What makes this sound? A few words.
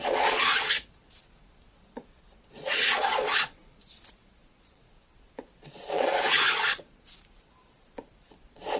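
hand tool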